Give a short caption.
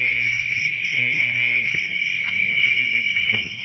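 Night insect chorus.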